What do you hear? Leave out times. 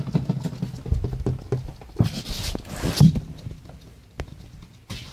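Ferret scampering about on a wooden floor: two stretches of quick pattering, each ending in a louder knock.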